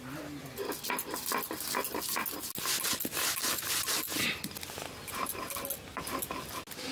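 Stone grinder scraping and knocking against a flat stone grinding slab (shil-nora) as spice seeds are ground by hand: an irregular run of gritty rubs and sharp clicks.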